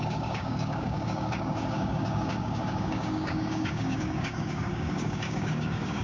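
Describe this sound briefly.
Engine of a large art car built as a full-sized pirate ship, running steadily with a low hum as it drives slowly past, with scattered sharp ticks over it.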